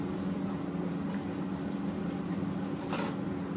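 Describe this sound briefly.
Steady hum of a commercial gas wok range running, with a metal ladle clanking against a wok a few times during stir-frying.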